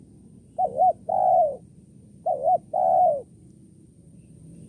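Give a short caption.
Spotted dove cooing.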